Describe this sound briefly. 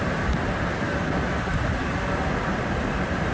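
Hurricane eyewall wind blowing hard and steadily, buffeting the microphone, with a few sharp knocks.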